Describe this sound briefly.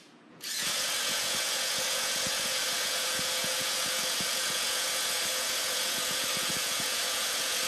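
DeWalt DCF809 brushless impact driver driving screws into a thick wooden post. A few short trigger pulses come first.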